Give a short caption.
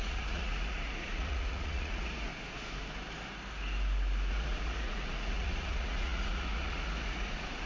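Go-kart engines running continuously through a race, their pitch rising and falling as they accelerate and slow for corners, with a deep rumble swelling now and then.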